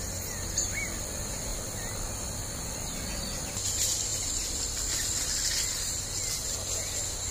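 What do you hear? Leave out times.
Rural outdoor ambience.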